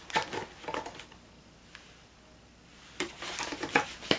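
Rustling and light tapping of craft supplies being handled on a desk: a cluster of short clicks and rustles in the first second, a quieter stretch, then more rustling and taps in the last second and a half.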